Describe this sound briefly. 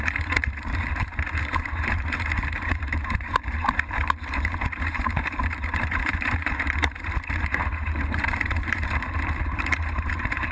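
Mountain bike riding down a rocky dirt trail, heard through a camera mounted on the bike: a steady deep rumble of wind and tyres on dirt and rock, with the odd sharp knock as the bike hits rocks.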